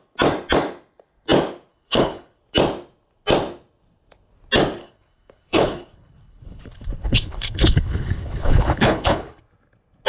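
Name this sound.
pistol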